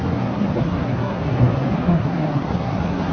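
Steady background room noise with no distinct sounds.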